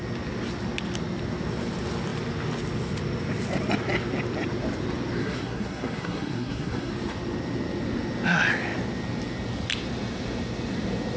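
Steady low mechanical hum with a short vocal sound about eight and a half seconds in.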